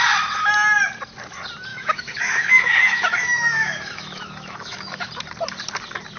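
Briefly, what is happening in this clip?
Flock of gamefowl feeding.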